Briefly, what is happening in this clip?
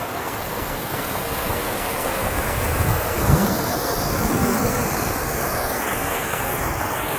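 Steady rush of river water pouring over a low weir.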